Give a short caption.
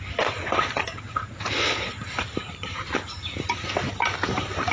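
Metal parts and hand tools clinking and scraping as excavator boom-cylinder seal parts are handled: many light, irregular clicks and knocks, a few sharper ones.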